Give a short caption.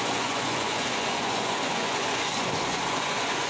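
Reciprocating saw running steadily, its blade cutting through the thin sheet-metal wall of a truck's sleeper cab.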